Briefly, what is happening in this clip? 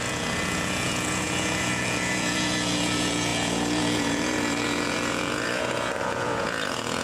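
Vintage two-stroke Vespa scooter engines pulling up a steep hill under load.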